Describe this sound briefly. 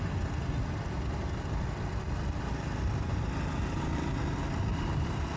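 Steady wind rush buffeting the microphone of a moving bicycle riding at about 30 km/h, heaviest in the low end.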